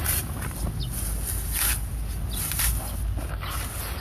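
A hand sickle cutting through bunches of horseweed stems, with the leaves rustling: several short, crisp swishes at irregular moments.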